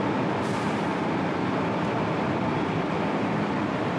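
Steady mechanical hum and rumble of a city street, with engines running nearby.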